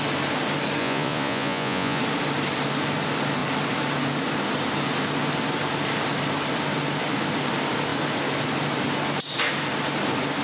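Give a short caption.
Steady roar and low hum of glassblowing-studio equipment, with a few sharp clinks of glass cane rods on the pickup plate.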